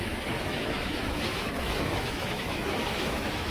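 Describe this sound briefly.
Steady, deep rumble of road and wind noise from a moving car.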